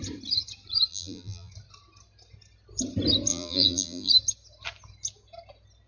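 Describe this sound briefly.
A small bird chirping.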